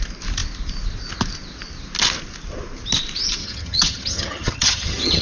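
A hiker's scattered footsteps and rustles on a brushy path, with a series of short, high bird chirps starting about halfway through.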